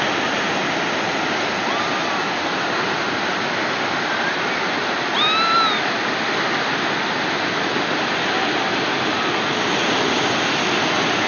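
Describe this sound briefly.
Ocean surf breaking and washing over the rocks of a cove below a cliff, a steady rushing wash.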